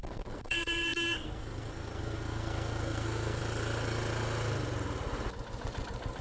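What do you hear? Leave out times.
Motorcycle engine running steadily under way in traffic.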